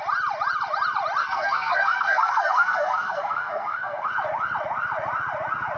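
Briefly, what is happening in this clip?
Police escort sirens of a vice-presidential motorcade, a fast continuous warbling wail.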